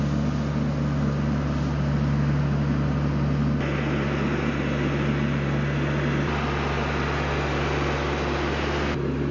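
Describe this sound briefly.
Diesel tractor engine running under changing throttle.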